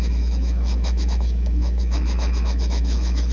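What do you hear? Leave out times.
Coloured pencil scratching over paper in short, rapid, repeated shading strokes, over a steady low hum.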